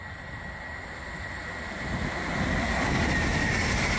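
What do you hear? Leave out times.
Electric-hauled container freight train passing.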